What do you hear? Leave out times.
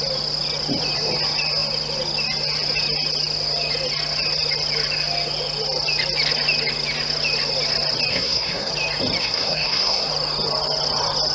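Chorus of night insects trilling steadily at a high pitch, with a faint low hum underneath.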